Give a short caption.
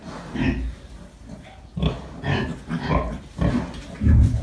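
Pigs grunting.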